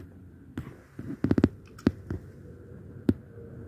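Handling noise: a few light clicks and knocks, with a quick run of four about one and a half seconds in.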